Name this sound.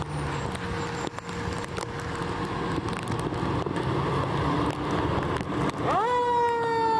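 siren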